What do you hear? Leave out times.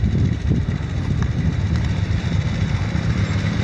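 Several dual-sport motorcycles, among them a Honda Africa Twin, running downhill toward the listener, their engines getting steadily louder as they approach.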